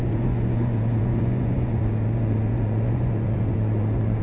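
Honda CB1000R's inline-four engine running at steady revs under way, its pitch holding constant.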